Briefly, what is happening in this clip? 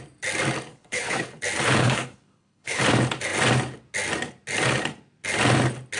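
Portable Janome sewing machine driven through a rubber belt by its add-on electric motor, run in about a dozen short bursts. Each burst starts and stops quickly and the machine runs fast. The machine responds quickly to each press, the sign that the motor and belt are fitted at the right tension.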